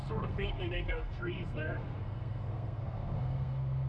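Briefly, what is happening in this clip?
A semi-truck's diesel engine and road noise heard from inside the cab while driving: a steady low drone whose pitch shifts only slightly.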